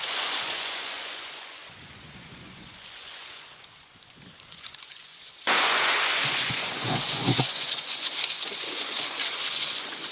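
Waves washing on a shingle beach: a swell of noise that fades over several seconds. More than halfway through it changes abruptly to louder, rougher surf and wind noise with low rumbles.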